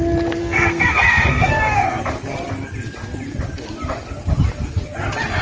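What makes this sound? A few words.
rooster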